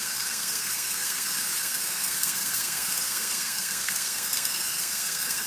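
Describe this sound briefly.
Hot water running steadily from a tap or shower, an even, unbroken rush of flow.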